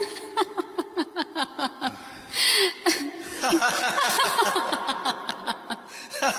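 Laughter in quick rhythmic bursts of short 'ha-ha' pulses, starting after a brief silence. There is a breathy gasp about two seconds in, and a denser, higher run of laughter follows.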